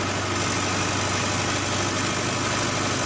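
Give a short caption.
JCB 3DX backhoe loader's diesel engine running steadily as the machine works at demolishing a building.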